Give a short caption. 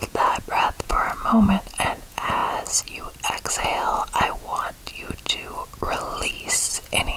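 Close-miked, unintelligible ASMR whispering in short broken phrases.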